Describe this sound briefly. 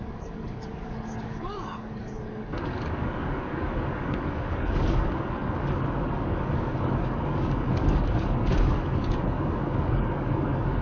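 In-vehicle dashcam audio of steady engine and road drone at highway speed, with faint regular high clicks.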